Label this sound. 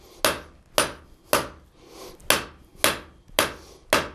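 hammer on anvil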